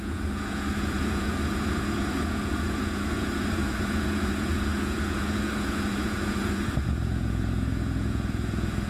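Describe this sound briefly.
T-33 jet trainer's turbojet engine running at high power, heard from inside the cockpit during the takeoff roll.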